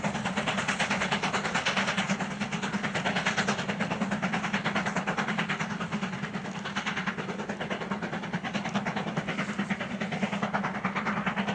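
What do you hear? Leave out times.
BR Standard Class 4 2-6-4 tank locomotive working a passenger train under steam, with rhythmic exhaust beats and the rumble of wheels on rail.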